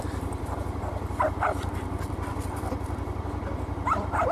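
A dog yipping and whining in short excited bursts, once about one and a half seconds in and again near the end, eager to be sent after the birds. Under it the tracked side-by-side's engine runs steadily with a low, even pulse.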